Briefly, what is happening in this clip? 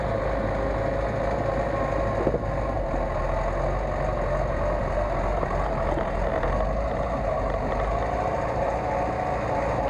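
GAZ-66 army truck's engine running steadily, with a deep rumble, while the truck sits stuck in icy mud.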